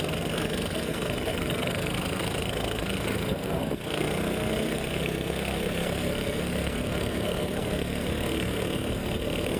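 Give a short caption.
Go-kart engine running hard, heard from on board the kart, its pitch rising and falling slowly with the throttle through the corners.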